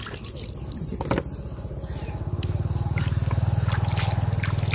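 A small knife prying open a shellfish: sharp clicks of blade on shell, one louder about a second in, with water dribbling out of the shell. Under it a low pulsing hum grows louder from about halfway through.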